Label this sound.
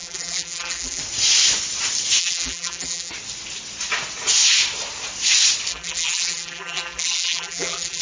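broom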